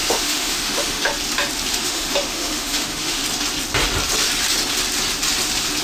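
Rice mixed with egg sizzling in hot oil in a frying pan over a gas burner, with scattered small clicks throughout. About three and a half seconds in, a single loud knock as an empty metal mixing bowl is set down on the stainless steel counter.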